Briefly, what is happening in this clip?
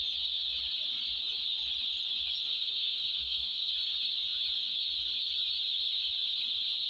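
Thousands of day-old broiler chicks peeping together in their delivery crates: a dense, steady, high-pitched chorus.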